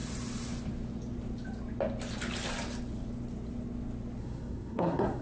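Kitchen faucet water running into a glass measuring cup, stopping about half a second in. A knock follows about one and a half seconds in with a short hiss after it, and two sharp knocks near the end are the loudest sounds.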